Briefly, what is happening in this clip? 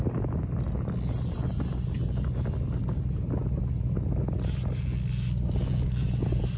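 Boat engine running steadily with a constant low hum, and wind buffeting the microphone.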